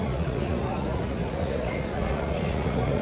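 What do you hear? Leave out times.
Cordless drill with a paddle mixer running in a plastic bucket, stirring casting compound.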